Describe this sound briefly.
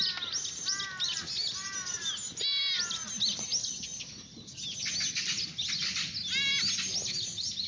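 Korean black goats bleating a few times, with songbirds chirping steadily throughout.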